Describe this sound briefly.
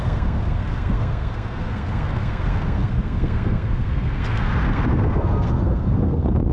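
Wind buffeting a GoPro microphone on a moving bicycle, over a steady rumble of tyres on the road surface.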